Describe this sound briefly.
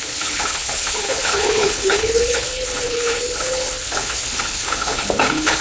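A wooden spatula stirs and scrapes a thick onion-tomato masala with ground spices around a non-stick kadai as it fries and sizzles.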